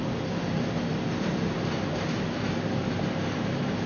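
Steady low hum and hiss of room noise, with faint scratching of a marker writing on a whiteboard around the middle.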